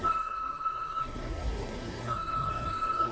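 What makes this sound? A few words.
reversing alarm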